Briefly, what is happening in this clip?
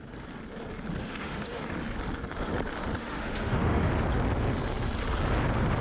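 Wind buffeting a handlebar-mounted camera's microphone and tyres rolling as a mountain bike rides a frozen sandy trail.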